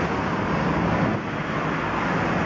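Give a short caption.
Busy road traffic passing: engines and tyre noise swelling and fading as vehicles go by.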